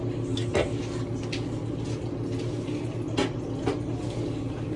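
Steady low hum with a faint hiss, broken by a few sharp clicks and knocks; the loudest comes about three-quarters of a second in, with smaller ones later.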